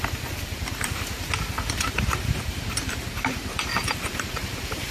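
Metal spanners clicking and clinking irregularly against the nuts and bolts of a pipe flange as they are tightened, over a low steady hum.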